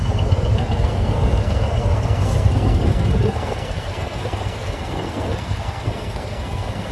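Heavy diesel truck engines rumbling low as decorated trucks roll slowly past in a line. The rumble is loudest in the first half and eases off about three and a half seconds in. A fast, high-pitched ticking sits over it at first.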